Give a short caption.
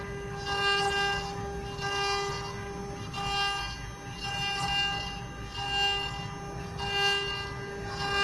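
STM1325 CNC wood router carving a 3D relief in a wooden board.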